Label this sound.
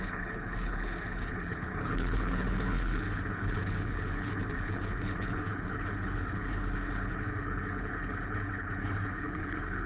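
vehicle engine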